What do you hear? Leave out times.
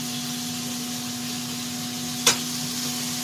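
Food frying in a skillet with a steady sizzle while a utensil stirs and scrapes, with occasional clicks against the pan.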